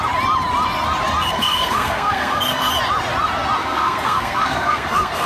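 A siren yelping: a high tone that sweeps up rapidly, about three times a second, over the steady din of a large crowd.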